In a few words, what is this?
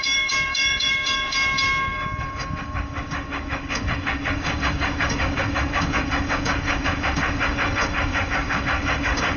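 steam locomotive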